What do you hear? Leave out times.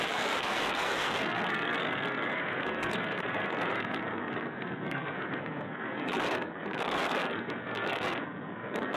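Wind buffeting the microphone of a camera on a mountain bike riding up a gravel road.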